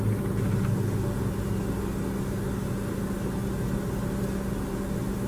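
A steady low hum, unchanging throughout, with nothing else standing out.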